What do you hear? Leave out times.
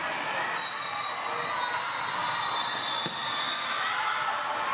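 Indoor volleyball gym: volleyballs being struck and bouncing on hardwood courts as scattered sharp smacks, with short high squeaks and a steady hubbub of voices echoing in the large hall.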